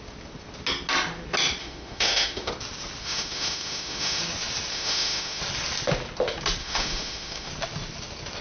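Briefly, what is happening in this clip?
Egg whites frying in a nonstick wok.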